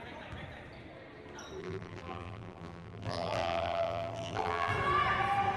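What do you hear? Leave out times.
Pickup basketball in a gym hall: a ball dribbled on the hardwood court and short shoe squeaks, with players' voices echoing around the hall.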